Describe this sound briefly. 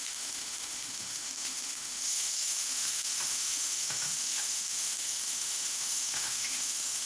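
Sliced onions frying in hot oil in a pan.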